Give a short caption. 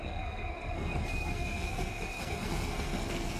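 Diesel locomotive passing close by over a steel rail bridge: a heavy low rumble with a steady high-pitched whine on top.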